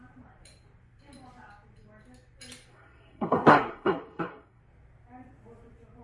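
Metal clinks and clatter of pistol parts on a wooden desk, a quick cluster of sharp strikes about three seconds in, as the stainless steel slide of a SCCY CPX-1 9mm is set down.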